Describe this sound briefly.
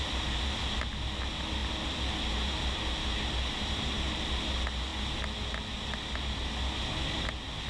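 Steady loud rush of fan-driven air through a vertical indoor skydiving wind tunnel, the airflow buffeting the microphone inside the flight chamber.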